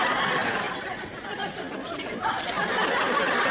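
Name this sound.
audience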